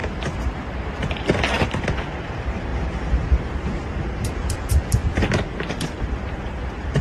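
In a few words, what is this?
clicks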